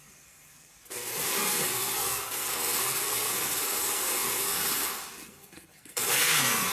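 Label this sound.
blender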